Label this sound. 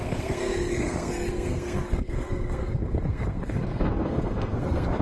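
kart engine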